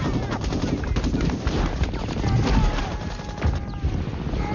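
Heavy battle gunfire: a dense, rapid crackle of machine-gun and rifle shots, many a second, without a break.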